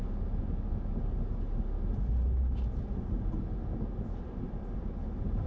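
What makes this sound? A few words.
car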